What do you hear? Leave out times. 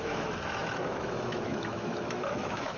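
Land Rover Series 2a's four-cylinder petrol engine running as it drives over rough ground, heard from inside the cab, with the body and fittings knocking and rattling.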